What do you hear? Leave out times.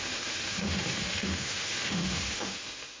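Chicken, bell peppers and onions sizzling in a hot metal wok as a slotted metal spatula stirs them, scraping and clicking against the pan.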